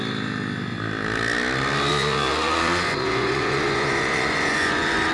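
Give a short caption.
Single-cylinder four-stroke 160cc pit bike engine at racing speed, heard onboard: the revs climb through the gears and drop off into each corner, over and over.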